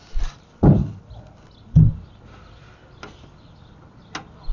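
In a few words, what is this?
van body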